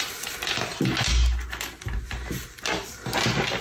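Handling noise as a moss-covered wreath is lifted and moved on a wooden tabletop: a soft, deep thump about a second in, then a few faint clicks and rustles.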